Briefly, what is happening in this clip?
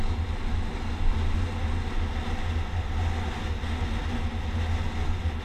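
Wind buffeting the microphone of a camera moving downhill on a road, a continuous uneven rumble with rolling road noise beneath it.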